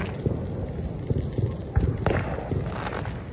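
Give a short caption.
Fireworks going off.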